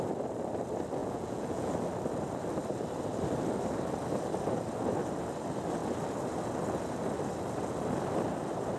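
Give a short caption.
Steady, loud vehicle rumble without a break, a dense low roar with no clear engine beat.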